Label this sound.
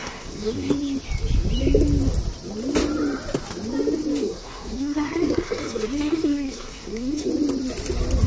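pigeon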